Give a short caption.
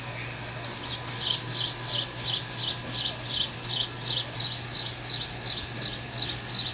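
Dogs barking a few short times.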